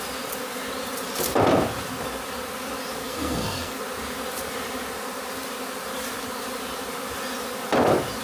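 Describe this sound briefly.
Steady hum of a swarm of honey bees flying around an opened hive, with scattered sharp knocks of hive boxes and tools being handled.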